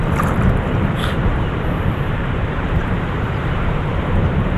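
Wind buffeting the microphone: a steady low rumbling noise, with a couple of faint clicks in the first second or so.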